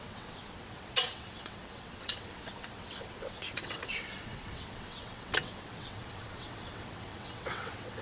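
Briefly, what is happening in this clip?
A wrench on the flywheel nut of a Maytag Model 92 engine, working the nut to line up its cotter-key hole.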